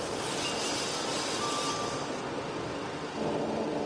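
Steady jet engine and airflow noise on the flight deck of a Boeing 737, with a strong hiss. About three and a half seconds in, it gets louder and takes on a low, steady hum.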